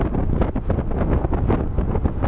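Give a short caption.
Onboard sound of a Porsche 911 at speed on a race track: a dense, rough rumble of the flat-six engine, tyres and road, with constant wind buffeting on the camera microphone.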